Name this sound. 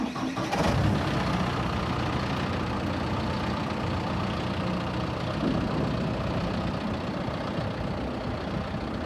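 tractor engine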